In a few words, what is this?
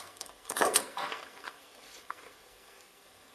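buttons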